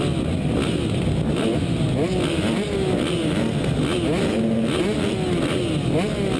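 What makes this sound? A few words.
motocross bikes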